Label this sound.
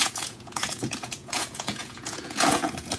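card pack wrapper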